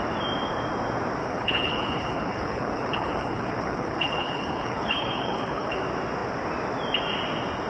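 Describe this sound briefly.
Forest ambience.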